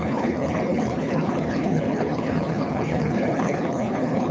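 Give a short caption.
Forklift engine idling, a loud, steady drone.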